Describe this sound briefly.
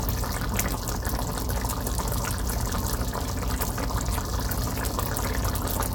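Homemade lemon pepper sauce with onions simmering in a stainless steel skillet on the stovetop: faint, steady bubbling with fine ticking.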